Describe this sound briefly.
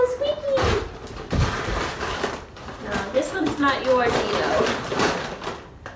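Wrapping paper crinkling and tearing in several bursts as a dog pulls at a present, with short voice sounds in between.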